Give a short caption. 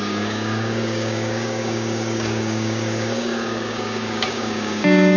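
Compact excavator's diesel engine running at a steady pitch, heard at a distance.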